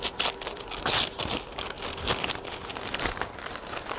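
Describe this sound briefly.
Crumpled newspaper packing wrap rustling and crinkling as it is handled and pulled off a plant pot.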